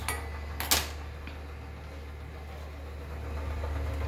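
Two sharp clicks about a second apart as a handheld spark gas lighter is worked at a gas stove burner, over a steady low hum.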